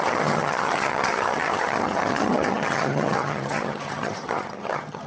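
Audience applauding, the clapping gradually dying down toward the end.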